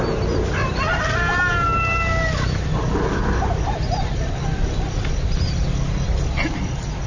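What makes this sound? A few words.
rooster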